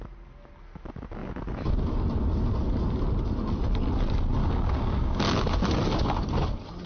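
Car collision heard from inside the car: a loud rush of engine and road noise, then a hard crashing impact with an oncoming car about five and a half seconds in. The noise drops away about a second later.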